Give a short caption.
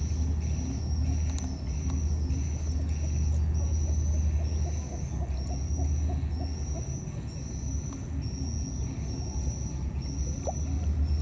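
Outdoor ambience.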